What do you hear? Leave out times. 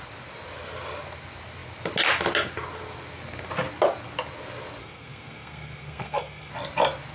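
Light clicks and knocks of paintbrushes and small tools being handled and set down on a tabletop.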